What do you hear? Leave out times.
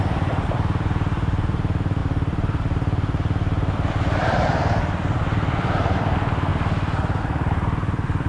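A vehicle engine running steadily.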